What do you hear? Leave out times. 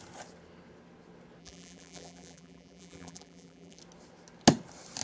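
A pocketknife blade slitting the packing tape on a cardboard shipping box, in short scraping strokes with pauses between them.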